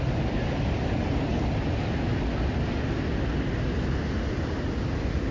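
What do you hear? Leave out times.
Steady low rumble of fast water: the Niagara River rapids rushing to the brink of the Horseshoe Falls and the falls pouring over.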